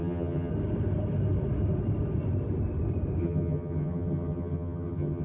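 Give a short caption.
Jet airliner's engines and runway roll heard from the cabin during the landing rollout.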